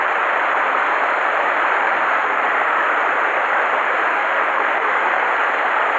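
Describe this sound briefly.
Small mountain creek rushing steadily over rocks through a shallow riffle.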